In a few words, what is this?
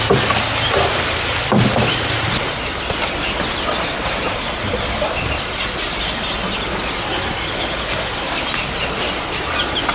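outdoor ambience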